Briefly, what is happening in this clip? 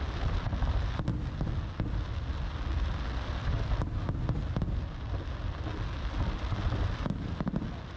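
Fireworks display going off: many sharp bangs over a continuous dense crackling and a low rumble.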